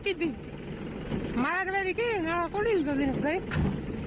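People talking over a steady low engine hum, with one sharp knock just before the end.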